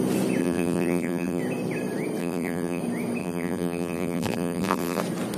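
Outdoor insect drone, high and steady, with a bird calling a repeated short note about three times a second for the first three seconds or so. Under it is a low steady hum, and a few soft clicks come near the end.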